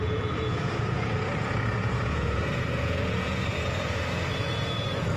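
Steady road-traffic noise from vehicle engines.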